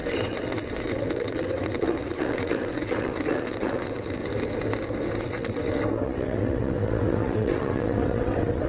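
Stick-welding arc on an E6013 electrode running a vertical-down bead at high amperage: a faint, steady crackling hiss. It sounds duller for about three seconds near the end.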